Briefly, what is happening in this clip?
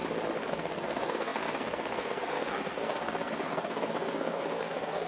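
Mil Mi-17 (Mi-8 family) twin-turbine transport helicopter hovering low, its engines and rotor running loud and steady, with the hiss of rotor downwash blasting the water surface.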